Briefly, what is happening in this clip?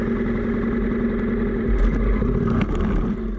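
Honda motorcycle engine idling steadily, heard from a camera on the bike.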